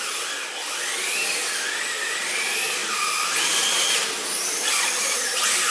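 Yokomo MR4TC 1/10-scale RC drift car's electric motor and drivetrain whining, the pitch rising and falling again and again as the throttle is worked, over a steady hiss.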